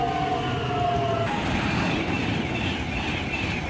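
Electric suburban train with a motor whine that slowly falls in pitch, over wheel and rail noise. About one and a half seconds in, this gives way abruptly to the steady rushing noise of a high-speed electric train passing at speed.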